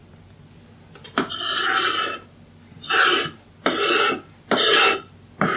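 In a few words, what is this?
knife scraping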